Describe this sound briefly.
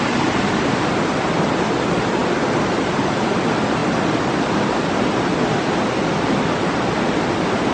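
Steady rush of a rocky forest stream flowing.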